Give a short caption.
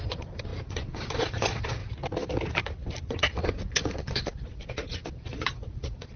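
Hands working with reflective foil tape and paper: crinkling, peeling and tearing, with scattered clicks and scratches on a wooden bench.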